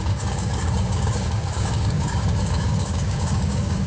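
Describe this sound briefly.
Chevrolet Chevelle SS V8 idling steadily, heard from close behind at its exhaust.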